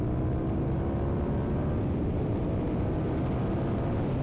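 KTM 1290 Super Duke R V-twin engine running at speed under the rider, fitted with an Akrapovič exhaust and no catalytic converter. Its pitch eases slightly downward, with wind rushing over the microphone.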